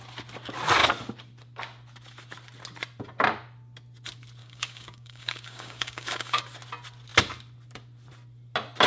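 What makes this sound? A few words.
ammo can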